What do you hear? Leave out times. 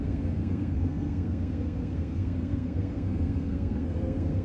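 Cat 320D hydraulic excavator's diesel engine running steadily under load, heard from inside the cab, with a few short knocks and clatters as the bucket works through rubble.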